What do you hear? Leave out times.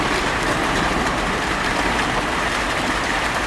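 Steady rain throughout.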